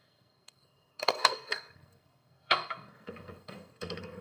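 A silicone spatula stirring chicken pieces in a nonstick wok, scraping and knocking against the pan in several uneven strokes from about halfway in. A brief clatter of utensils comes about a second in.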